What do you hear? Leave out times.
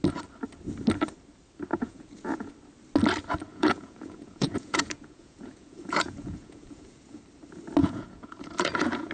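Brush and dry leaves scraping, rustling and snapping against clothing as a person pushes on foot through dense woodland undergrowth, with footsteps in leaf litter: an irregular run of sharp scrapes and crackles.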